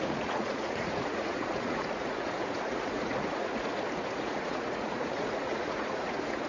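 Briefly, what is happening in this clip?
Shallow stream running steadily over pebbles and stones, a continuous rushing, splashing flow of water.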